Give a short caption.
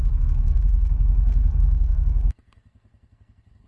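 2011 Suzuki King Quad 750 ATV's single-cylinder engine running loud and steady at speed, heavy with deep low rumble.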